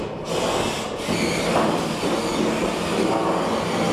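Combat robot's spinning weapon running with a steady drone, over the noise of a crowd.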